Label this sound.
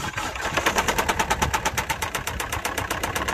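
diesel engine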